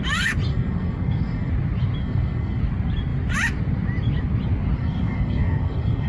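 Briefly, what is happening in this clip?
Acorn woodpecker calling.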